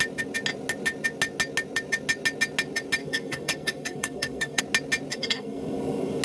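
Hand hammer striking a hot 5160 spring-steel sword blade on an anvil in quick, even blows, about four to five a second, each with a bright ring. The hammering stops about five and a half seconds in, then a few more blows land near the end, over a steady low rumble.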